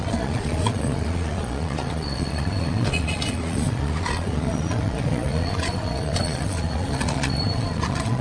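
Busy street-food stall noise: a steady low rumble with sharp clinks of plates and utensils several times, thickest near the end, and voices behind.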